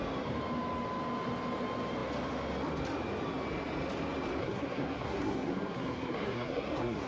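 Mack front-loader garbage truck working its lift: the diesel engine runs hard and the hydraulic pump gives a steady whine as the forks raise a dumpster up over the cab to tip it into the hopper.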